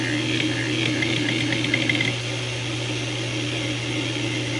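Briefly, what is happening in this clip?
Opened Seagate Barracuda ATA IV (ST340016A) hard drive running with its cover off: a steady 7200 rpm spindle hum.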